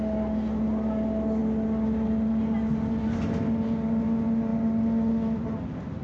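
Noisy rear differential of a BMC Belde 285CB city bus whining under way, heard inside the cabin: a steady whine at one pitch with several overtones, fading about five and a half seconds in and coming back loudly just before the end.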